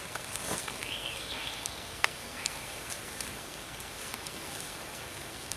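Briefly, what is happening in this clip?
Forest ambience.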